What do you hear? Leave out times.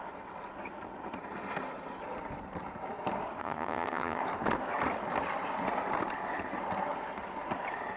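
G scale model train running along garden track, heard from on board the wagon.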